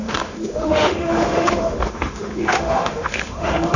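Close-miked eating sounds: a person chewing a mouthful of rice, with many short wet mouth clicks and smacks, while fingers mash rice and daal on a paper plate.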